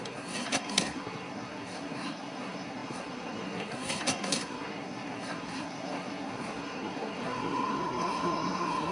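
Steady workshop background noise with a few light clicks and knocks from cladding parts being handled on a large diesel engine that is stopped for dismantling. A steady hum of two tones comes in near the end.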